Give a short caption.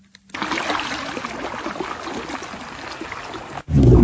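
An even hiss of flowing floodwater.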